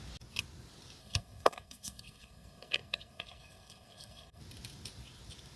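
Short, sharp snips and clicks of hands working paper and stickers at a desk. They come in a quick irregular string, most in the first four seconds, the loudest about one and a half seconds in, with a few fainter ones later.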